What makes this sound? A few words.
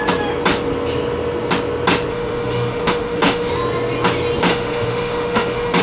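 rooster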